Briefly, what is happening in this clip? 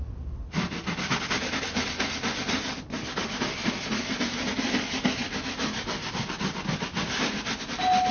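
A low room hum.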